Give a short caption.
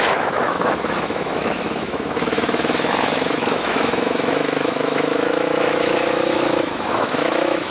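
Dirt bike engine running hard while being ridden over jumps, its pitch rising and falling again and again as the throttle is opened and rolled off, with a steady rush of wind over it.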